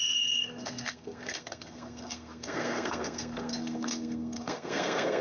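A short, steady, high signal tone opens, then scattered .22 rimfire rifle shots crack along the firing line, with one sharp, louder shot about three-quarters of the way through.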